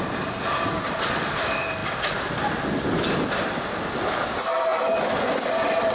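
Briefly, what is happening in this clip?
Electric-hauled passenger train rolling past on curved station track: the wheels clack over rail joints and points, with short bursts of squeal from the flanges.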